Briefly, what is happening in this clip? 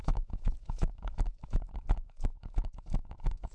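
Running footsteps on snow, heard through the runner's body-worn camera: a quick, even run of footfalls.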